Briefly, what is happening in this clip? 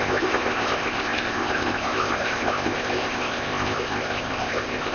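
Small snowmelt stream running between banks of snow and ice, a low, steady flow.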